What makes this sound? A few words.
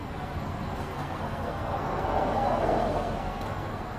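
traffic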